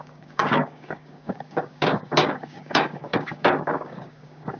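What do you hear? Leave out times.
A whiteboard being wiped clean by hand: a quick run of short, irregular rubbing strokes across the board's surface.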